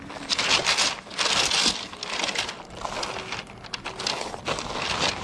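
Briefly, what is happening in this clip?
Rustling and crinkling of a nylon shelter bag and the plastic wrap around a bundle of tent poles as they are pulled out and handled, coming in irregular surges, with a few sharp clicks.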